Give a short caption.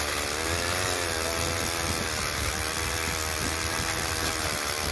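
Gas-powered ice auger running as it bores a hole through lake ice.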